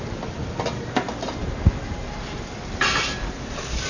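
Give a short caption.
Chopped carrots and celery sizzling in hot olive oil in a stainless steel stockpot: a steady frying hiss.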